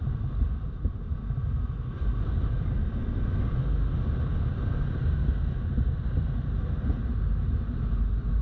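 Bajaj Pulsar RS200's single-cylinder engine running steadily as the motorcycle rides along, mixed with wind rumble on the microphone.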